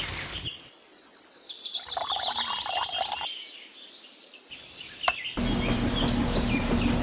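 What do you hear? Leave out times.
Small birds chirping steadily.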